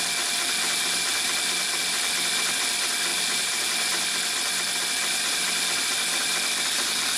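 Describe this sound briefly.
Three-phase motor on a VFD, driving a mini lathe spindle through a V-belt and stepped pulleys and running steadily at speed.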